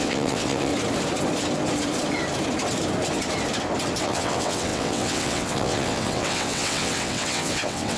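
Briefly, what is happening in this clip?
Subaru Impreza GC8 rally car's flat-four engine pulling hard, heard from inside the cabin, its revs climbing several times as it accelerates through the gears. Over it, tyre and gravel noise with many sharp ticks of stones striking the body.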